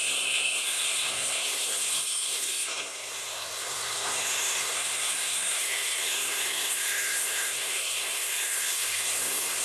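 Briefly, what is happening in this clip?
Angle grinder with a cut-off disc slicing through the bronze sprues and feeders of a casting. Its motor pitch sags under load and recovers.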